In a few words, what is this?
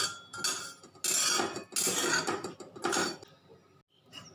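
spatula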